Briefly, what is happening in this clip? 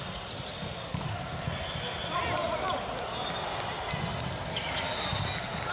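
Busy indoor volleyball hall: a steady hubbub of player and spectator voices, with knocks of volleyballs being hit and bouncing, and short high squeaks recurring throughout.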